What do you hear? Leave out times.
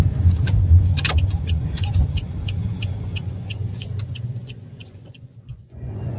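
Low rumble of a car driving, heard from inside the cabin, with scattered clicks and rattles as it rolls over rough pavement.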